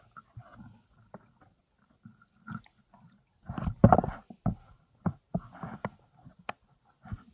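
Irregular sloshing of water and sharp clicks of stones as a hand gropes among rocks and coral rubble in shallow sea water, loudest about halfway through.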